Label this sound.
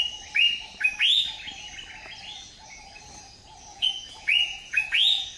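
bird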